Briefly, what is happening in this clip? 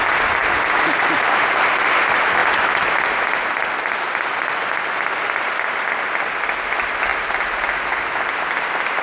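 Concert audience applauding at length.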